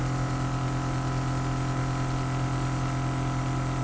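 Craftwell eBrush airbrush compressor running with a steady hum, and air hissing from the airbrush as it sprays liquid makeup.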